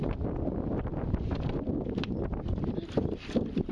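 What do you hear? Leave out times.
Wind rumbling on the microphone, with irregular knocks and rustling as a person climbs into a kayak and settles into the seat in shallow water.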